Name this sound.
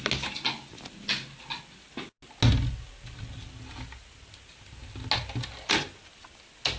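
pouring sand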